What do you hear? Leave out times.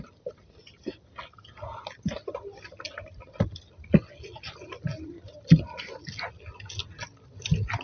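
Close-miked chewing and mouth sounds of two people eating rice and fried vegetables with their hands, with many small irregular clicks and smacks.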